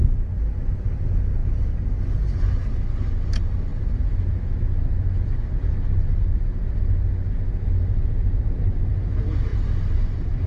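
Steady low rumble of tyre and engine noise inside a car's cabin while driving through a road tunnel. Two brief clicks, one at the very start and one about three and a half seconds in.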